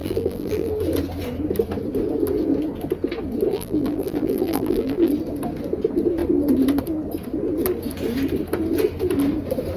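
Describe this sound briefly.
Several racing pigeons cooing at once, their low, overlapping coos running continuously.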